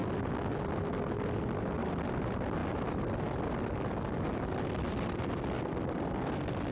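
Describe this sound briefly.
Honda Civic Si driving at speed, with heavy wind and road rush on the GoPro microphone and an engine note that falls as the car slows.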